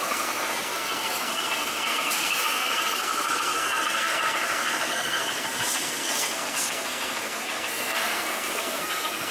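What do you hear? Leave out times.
N gauge model steam locomotive and goods wagons running on the layout's track.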